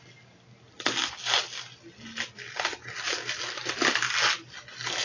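Clear plastic wrapping on a bundle of fabric crinkling and being torn as it is handled and picked open, in irregular rustles that start about a second in.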